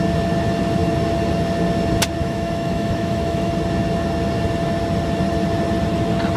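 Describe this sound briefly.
Single-engine propeller aircraft heard from inside the cockpit.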